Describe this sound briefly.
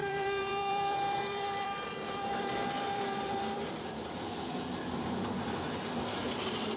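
Alexandria tram cars running past the platform.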